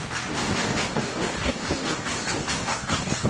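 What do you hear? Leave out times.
Union Pacific 844, a FEF-3 steam locomotive, passing at speed with rapid, even exhaust chuffs over the clatter of the train.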